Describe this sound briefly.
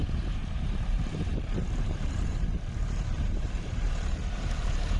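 Tractor engine running steadily under load while pulling a hydraulic reversible plough through the soil, a little louder as the tractor comes closer.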